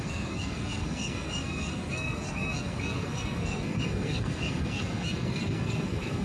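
A bird calling in a long run of short, high whistled notes, about four a second, over the low rush of surf and wind.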